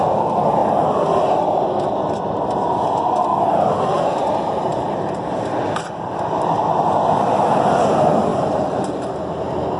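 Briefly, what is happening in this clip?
Steady rushing motor-vehicle noise that swells and fades several times.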